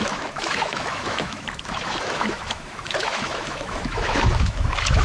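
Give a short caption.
Small waves lapping on a sandy shore: a steady run of soft splashes.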